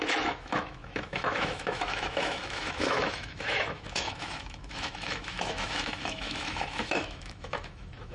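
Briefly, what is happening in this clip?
Hands handling packaging and hard parts.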